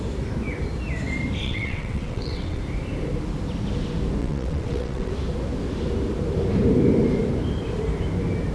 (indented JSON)
{
  "title": "wermelskirchen, berliner straße: stadtfriedhof - the city, the country & me: cemetery",
  "date": "2011-05-07 11:29:00",
  "description": "singing birds, old man with trolley\nthe city, the country & me: may 7, 2011",
  "latitude": "51.14",
  "longitude": "7.22",
  "altitude": "305",
  "timezone": "Europe/Berlin"
}